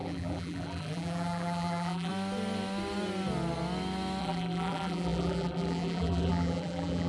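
Two-stroke chainsaw running under load as it saws through a Japanese cedar (sugi) log, the engine's pitch dipping and recovering repeatedly as the chain bites.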